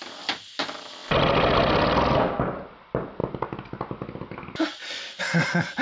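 3D-printed compressed-air engine on 60 psi, with a light two-screw flywheel, running up to a loud, very rapid hammering for about a second, then cutting off abruptly and rattling down as it breaks apart: the printed crankshaft snaps and the flywheel comes apart. Scattered ticks and knocks follow.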